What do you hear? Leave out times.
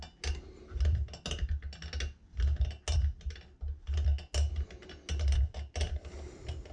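Irregular clicking and clinking of hand tools on metal as the cylinder head bolts of a Poulan 3400 chainsaw are undone.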